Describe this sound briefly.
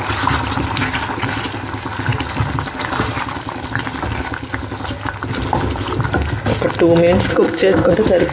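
Chicken curry gravy simmering in a kadai: a steady bubbling hiss with a few small pops.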